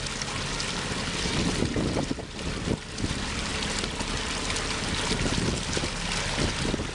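A small lobster boat's engine running steadily as the boat motors past, with water washing along its hull and wind buffeting the microphone.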